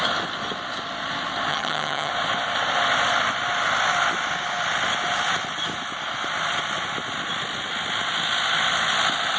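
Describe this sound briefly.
Massey Ferguson 385 tractor's four-cylinder diesel engine running steadily under load while pulling a disc harrow through dry soil.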